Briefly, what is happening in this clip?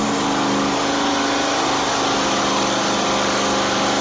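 Twin-turbo 4.8-litre LS V8 with a pair of GT3582 turbochargers running on an engine dyno.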